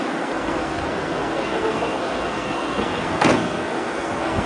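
Steady city street traffic noise from cars, with one sharp slam or knock about three and a half seconds in, the loudest moment, and a fainter click a second later.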